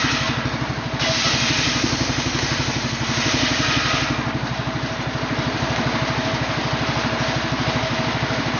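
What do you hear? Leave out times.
Homemade engine-driven circular saw running steadily, the engine's even beat heard throughout.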